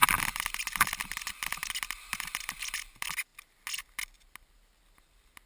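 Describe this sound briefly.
Bicycle tyres crunching and scraping over crusted snow on lake ice, full of crackles and rattles.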